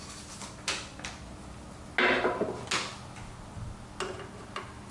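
Scattered clicks and sharp knocks of an AR-15 rifle's parts being handled during barrel reassembly: two sharper knocks about two and three seconds in, with lighter clicks before and after.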